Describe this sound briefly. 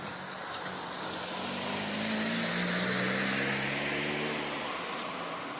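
A car drives past over the wet road.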